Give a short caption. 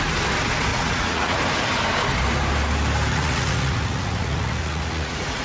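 Traffic on a rain-soaked road.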